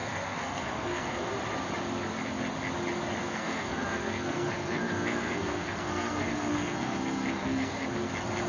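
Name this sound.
duck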